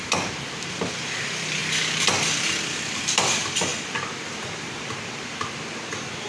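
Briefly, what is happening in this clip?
Butcher's cleaver chopping mutton on a wooden stump chopping block: an irregular series of sharp chops, some in quick pairs.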